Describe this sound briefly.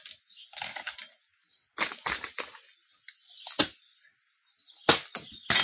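Dry oil palm fronds and leaf litter rustling and crackling in irregular bursts as they are dragged, broken and stepped on around the trunk base, with a few sharp cracks.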